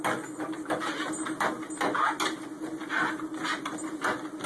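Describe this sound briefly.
Motorized treadmill running with a steady hum.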